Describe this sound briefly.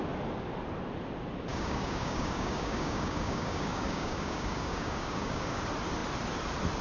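Ocean surf breaking and washing up the beach, a steady rushing noise with wind buffeting the microphone. The sound shifts abruptly in brightness several times, where the footage is cut.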